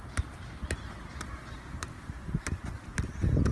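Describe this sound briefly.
Football being juggled.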